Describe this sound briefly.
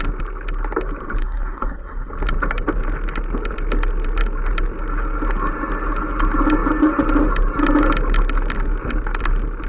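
Continuous wind rumble and rustling on the microphone with many irregular small clicks and knocks, from a camera travelling quickly along a dirt forest path.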